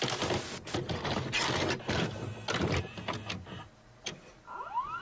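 A VCR's mechanism loading a videocassette: a run of clunks and clicks over a low hum, then a short rising whine near the end as the tape starts to play.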